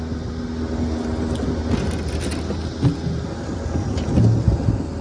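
Timberwolf TW-10 hydraulic log splitter's engine running steadily, then labouring as the wedge forces through a large log, with cracking and heavy thuds as the split halves fall to the ground in the second half.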